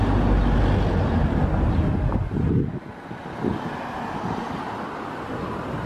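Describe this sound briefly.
Road traffic on a town street.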